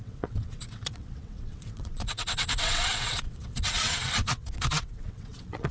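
Socket wrench working a 10 mm fastener on the motorcycle engine: metal tools clinking, with two short stretches of rasping ratchet noise about two and a half and four seconds in.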